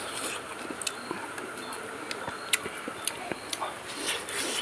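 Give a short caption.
Close-up eating sounds of rice and dried eel being eaten by hand: many small wet lip smacks and chewing clicks.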